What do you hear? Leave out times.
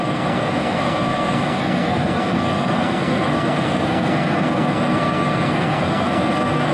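John Deere S780 combine harvesting soybeans: a steady drone from the engine and threshing machinery.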